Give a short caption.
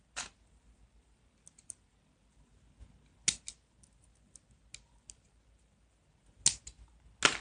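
Scattered small metallic clicks and taps from brass cabinet hinges and a small screw being handled and fastened with a small screwdriver.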